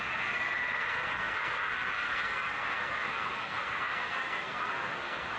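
Common guillemots calling in a crowded breeding colony: several overlapping calls that waver in pitch, over a steady wash of wind and sea noise.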